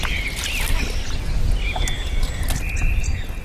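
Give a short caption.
Small birds chirping and calling repeatedly.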